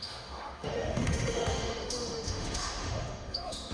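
Live sound of a pickup basketball game on an indoor hardwood court: a ball bouncing, short high squeaks from sneakers, and players' voices, echoing in the large gym. The sound changes abruptly about a second in, where the footage cuts to another angle.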